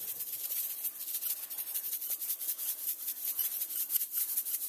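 Pepper mill grinding pepper: a steady run of fast, tiny clicks.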